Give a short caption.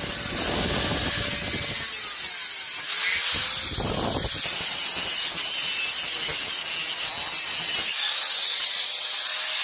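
Electric angle grinder cutting old disc-plough steel with a thin cut-off disc: a steady high hiss of metal being cut, with the motor's whine sagging and recovering as the disc bites.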